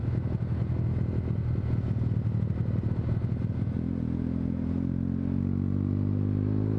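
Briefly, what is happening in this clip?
Honda CBR125R's single-cylinder engine on the move, pulling up through the gears.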